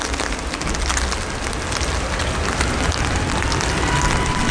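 Boeing C-17A Globemaster III's four turbofan jet engines running at taxi power: a steady low rumble with scattered crackles, and a faint whine that comes in about halfway through and rises slightly near the end.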